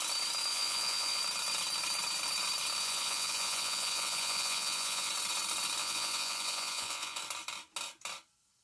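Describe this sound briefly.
Wilesco D6 model steam engine's boiler whistle blowing steadily.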